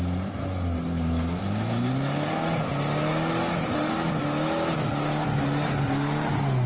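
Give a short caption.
Old Willys jeep engine revving unevenly under load on a muddy off-road climb, its pitch rising and falling again and again.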